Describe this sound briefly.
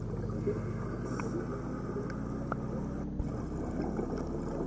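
Scuba diving heard underwater through a camera housing: gurgling bubbles.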